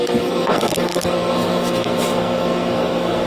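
Heathkit SB-220 linear amplifier powered up and idling, its cooling fan and power transformer giving a steady hum with several fixed tones. A few short clicks of handling come about half a second in.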